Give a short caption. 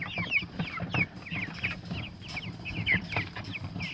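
A crateful of three-week-old meat chickens peeping nonstop, many short falling chirps overlapping.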